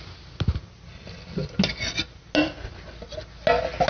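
About half a dozen scattered clinks and knocks of a utensil against dishes and a stainless steel mixing bowl, the louder ones near the end ringing briefly.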